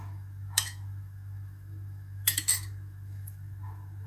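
A metal spoon clinking against a dish as whipped cream is spooned out: one clink about a second in and a quick pair a little past the middle, over a steady low hum.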